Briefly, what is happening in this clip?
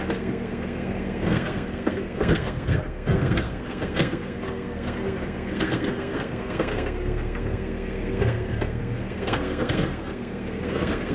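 Backhoe loader's engine running steadily while the backhoe arm digs, with scattered clanks and knocks from the bucket and arm.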